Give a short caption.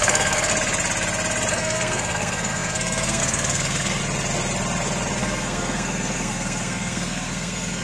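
Single-cylinder Lombardini diesel engine of a two-wheel 'patpat' tractor chugging under load as it pulls a trailer of hazelnut sacks off a ramp.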